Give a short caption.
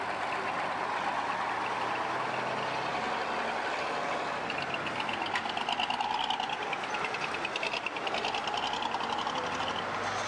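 Heavy truck engines running in a line of standing water tankers, with voices over them.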